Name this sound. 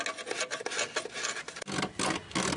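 sandpaper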